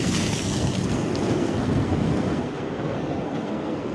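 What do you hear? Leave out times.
Sea waves washing ashore with wind buffeting the microphone, broken by a few short sharp knocks.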